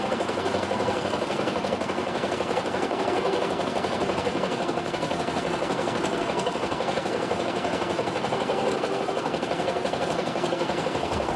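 Brother NQ470 domestic sewing machine stitching continuously at a fast, even rate, a rapid run of needle strokes, while machine-embroidering fabric.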